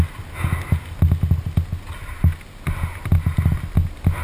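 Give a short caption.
Mountain bike descending a wet dirt trail, heard from a helmet camera: wind buffets the microphone in uneven gusts, and the bike and tyres rattle and click over the bumps.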